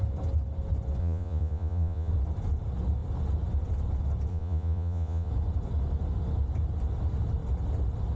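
Steady low rumble on the flight deck of an Airbus A330 rolling out on the runway after landing.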